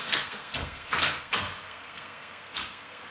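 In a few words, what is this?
footsteps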